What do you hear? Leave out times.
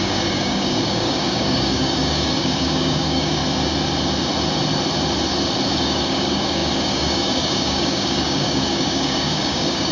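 Boeing 737 MAX 8's CFM LEAP-1B turbofan engines running steadily at ground idle, a constant rush with a high whine.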